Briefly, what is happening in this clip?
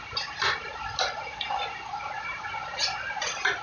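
Metal putty knife scraping and tapping against a concrete wall while wall putty is spread: scattered clicks and short scrapes.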